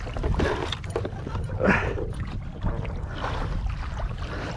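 Wind buffeting the action-camera microphone and water lapping against a plastic kayak hull, a steady low rumble, with a short voice sound about two seconds in.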